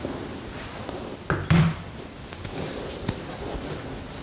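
A single sharp knock about one and a half seconds in, over faint room noise.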